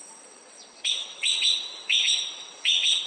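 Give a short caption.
A songbird singing: short phrases of clear, high, downward-sliding notes, with the same phrase often repeated several times in a row and brief pauses between phrases.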